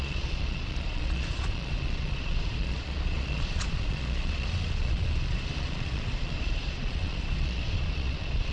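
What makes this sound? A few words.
background noise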